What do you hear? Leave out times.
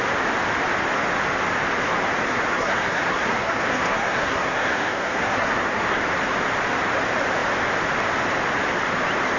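Steady rushing of flowing water, an even noise that does not change in level.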